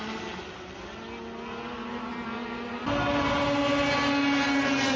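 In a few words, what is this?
snowmobile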